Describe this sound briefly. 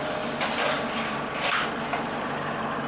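Cabin of an Alexander Dennis Enviro 400 hybrid bus with a BAE Systems hybrid drive, holding a steady low drone at standstill, broken by a handful of sharp knocks and rattles from the bodywork and fittings.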